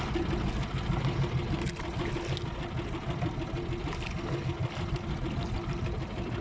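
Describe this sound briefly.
Steady hum of a small boat's engine running at an even pace, mixed with wind and water noise.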